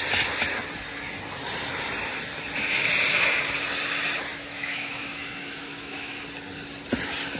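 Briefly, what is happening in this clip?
Vacuum cleaner running with a steady hum, its suction hiss swelling and fading in several bursts.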